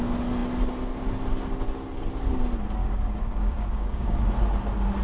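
Vehicle engine running under way with a steady low drone, its tone dropping in pitch about two and a half seconds in. The engine is pulling under load in a gear the driver forgot to shift down from.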